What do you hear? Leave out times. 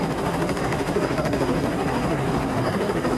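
Diesel train running steadily: a loud, even mechanical rumble with a fast pulsing and a few steady whining tones over it.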